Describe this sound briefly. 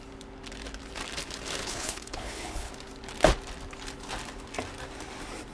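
Clear plastic bag crinkling and rustling in bursts as a jersey inside it is handled and folded, with two sharp knocks.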